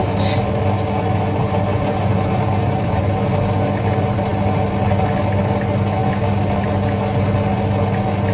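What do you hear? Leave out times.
Samsung WW90J5456FW front-loading washing machine.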